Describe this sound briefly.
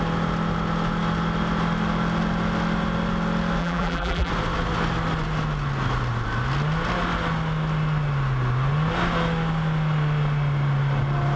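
Race car engine heard from inside the stripped, caged cabin under hard acceleration.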